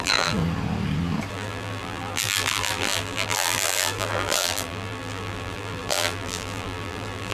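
Hand tools such as screwdrivers clattering against a plastic tool tray as they are picked up and put back: a click just after the start, a quick run of sharp clicks and knocks from about two to four and a half seconds in, and one more knock about five and a half seconds in. A steady low hum runs underneath.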